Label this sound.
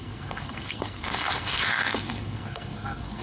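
disc golf basket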